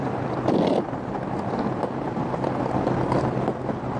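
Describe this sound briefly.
Moist potting soil and a plant pot being handled while a succulent is repotted: rustling with a few short knocks and crackles, over a steady background hiss and low hum.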